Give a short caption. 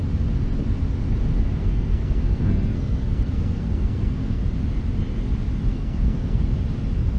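Aprilia RS660 parallel-twin engine running at a steady cruise, with wind rushing over the microphone.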